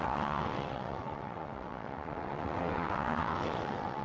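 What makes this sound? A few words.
car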